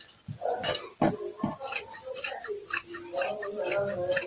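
Scissors snipping through heavy gobelin upholstery fabric in a run of short cuts, about three or four a second, with a couple of sharper clicks about a second in.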